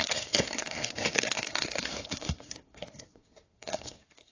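Clear plastic top loader crinkling and rustling in the hands as a trading card is put into it: a dense crackle for the first two and a half seconds, then scattered lighter crackles.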